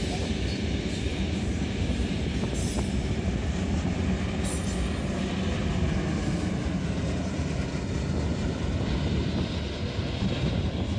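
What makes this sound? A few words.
freight train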